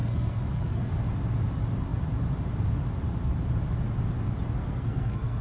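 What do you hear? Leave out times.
Scania truck's diesel engine drone and tyre noise, heard from inside the cab while cruising on the highway.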